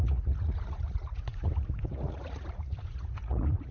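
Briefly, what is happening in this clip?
Solo canoe being paddled, heard through a boat-mounted action camera: paddle strokes splashing and the paddle knocking against the gunwale come through as repeated thumps over a steady low rumble.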